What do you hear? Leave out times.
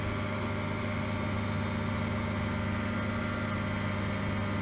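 Challenger ultralight's engine running at a steady, unchanging speed, heard from the open cockpit.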